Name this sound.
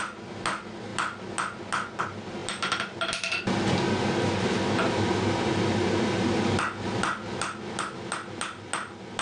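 hammer on anvil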